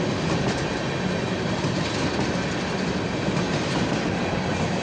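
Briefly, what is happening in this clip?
Freight train of tank cars rolling past close by: a steady rumble and rattle of steel wheels on rail.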